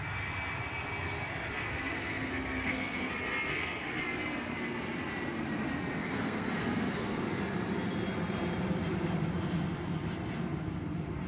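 Jet airliner taking off: the engines run at full power, a loud, steady rushing noise over a low rumble, with a high whine that slowly falls in pitch as the plane climbs away.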